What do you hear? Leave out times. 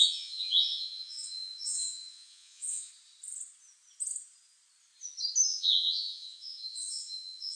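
Birdsong.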